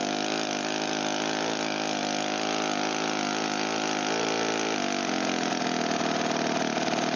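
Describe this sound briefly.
OS FS-61 four-stroke model-aircraft glow engine running with a propeller at low speed, about 3,000 to 4,400 RPM, while its idle is being set.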